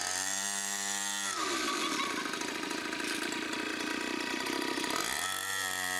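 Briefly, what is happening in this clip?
Small two-stroke engine of a child's mini dirt bike.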